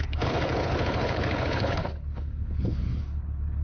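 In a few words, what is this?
sewing machine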